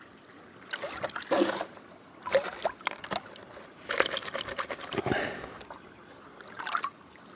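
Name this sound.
gold pan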